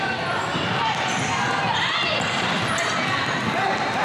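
Futsal being played on a hardwood gym floor: the ball knocking and bouncing on the boards, sneakers squeaking, and voices of players and spectators calling out in the large hall.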